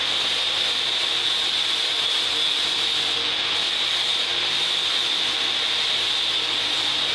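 Tilting stainless-steel wet grinder running, its grinding stones rubbing inside the drum with a steady gritty hiss while it unloads batter.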